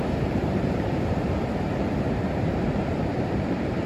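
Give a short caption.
Ocean surf on a sandy beach: a steady low rush of breaking waves and water washing over the sand. Wind on the microphone adds a gusty rumble.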